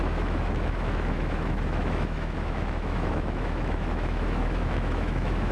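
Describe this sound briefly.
Volocopter VC200's many small electric rotors running as it hovers: a steady hum over a rushing hiss, with a heavy rumble of downwash buffeting the microphone.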